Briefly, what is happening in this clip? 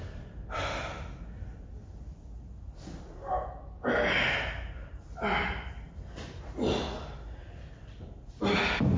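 A person breathing hard during a workout.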